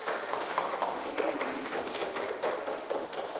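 Audience applauding: many hand claps close together at a steady level.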